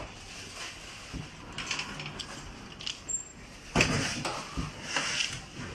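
Rustling and light knocks from hands working on a mountain bike's front fork and its plastic and foam packaging, in several short bouts starting about three and a half seconds in, with one sharper knock near the end.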